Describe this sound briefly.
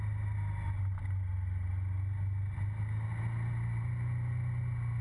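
KTM 990 SMR's V-twin engine running under way, heard close at its silencer.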